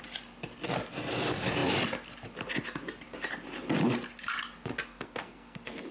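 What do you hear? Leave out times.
Cardboard shipping case being handled and opened: irregular scraping, rustling and knocks of cardboard, with several louder scrapes spread through.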